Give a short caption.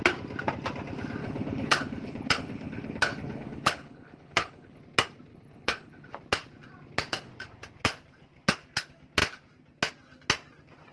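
Hand hammer striking a red-hot chainsaw bar on an iron anvil post.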